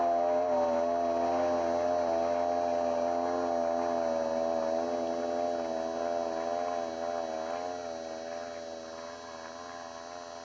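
Turbocharged Yamaha Phazer FX snowmobile engine running steadily with a slightly wavering pitch, growing fainter throughout as the sled climbs away.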